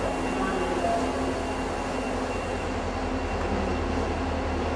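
Steady mechanical hum of a stationary passenger train standing at the platform, with a thin, steady high whine above it.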